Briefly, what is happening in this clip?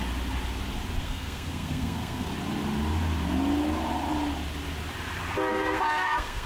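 Car engines running and revving, their pitch rising and falling as vehicles move about.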